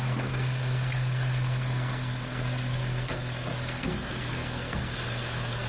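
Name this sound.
garbage truck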